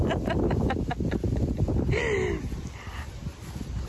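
A woman laughing in short bursts, ending in one falling vocal sound about two seconds in, over wind rumbling on the microphone.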